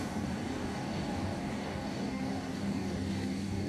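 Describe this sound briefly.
Ferrosur Roca diesel-hauled freight train passing close by.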